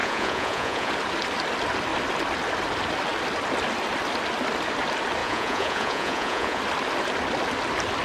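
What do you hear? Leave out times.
Mountain creek water running steadily over rocks: an even, unbroken rush.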